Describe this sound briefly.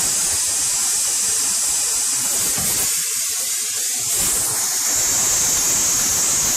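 Gas torch flame hissing loudly and steadily as it melts the lead terminal posts of a lead-acid battery.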